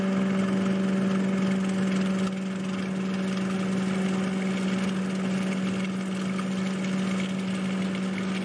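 Food processor motor running steadily with an even hum, its blade mixing the egg yolk, garlic and mustard into aioli while olive oil is drizzled in through the feed tube.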